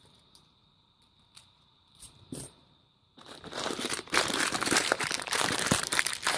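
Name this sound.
coins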